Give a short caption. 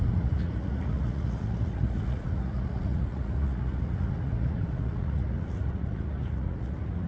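Boat engine droning steadily, with wind on the microphone and water noise.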